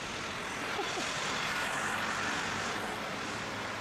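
Busy city road traffic: a steady wash of passing cars and trucks, swelling louder as something passes in the middle and then easing off.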